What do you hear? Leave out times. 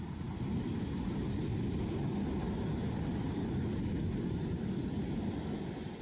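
Rough winter sea surf breaking on a sandy beach.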